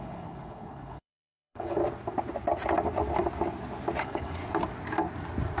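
Hard black plastic transmission cover being worked loose and lifted off the aluminium housing by hand. After a brief gap in the sound, it gives a quick, irregular string of clicks and knocks as it rattles and scrapes against the casing.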